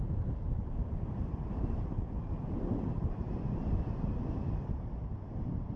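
Airflow buffeting an action camera's microphone during a paraglider flight: a steady low rumble of wind noise.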